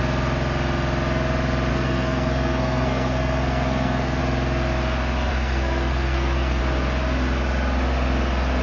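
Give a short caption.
Heavy machinery running steadily: a loud low hum with several steady held tones, like an idling engine.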